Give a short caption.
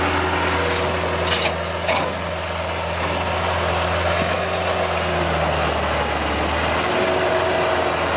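Kubota four-cylinder diesel engine of a 1994 Bobcat 753 skid steer running at high throttle while the machine drives and turns.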